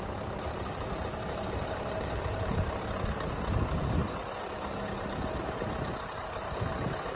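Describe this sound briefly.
Scania R500's 16-litre V8 diesel engine idling steadily.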